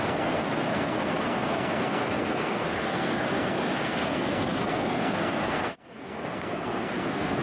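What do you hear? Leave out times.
Ocean surf washing onto a beach: a steady rushing noise that swells and eases gently.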